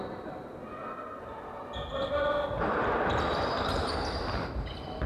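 Basketball bouncing on a wooden sports-hall floor, with players calling out, echoing in the large hall. The first two seconds are fairly quiet, then it gets louder about halfway as play picks up.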